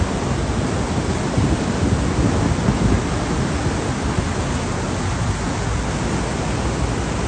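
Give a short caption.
Flash flood: a fast torrent of muddy floodwater rushing through a riverbed, a steady heavy rush of noise that does not let up.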